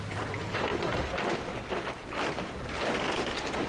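A handful of irregular scuffs and knocks at uneven spacing, about one a second.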